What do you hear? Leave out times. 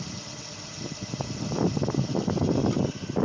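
Wind buffeting a phone's microphone in irregular gusts.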